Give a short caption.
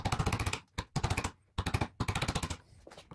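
A flat wood chisel paring Cuban mahogany at a bass neck's headstock transition, in about a dozen quick strokes. Each stroke is a rapid chattering scrape as the edge cuts across the grain and lifts curled shavings.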